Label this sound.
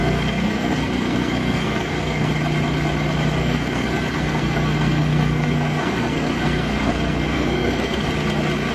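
engine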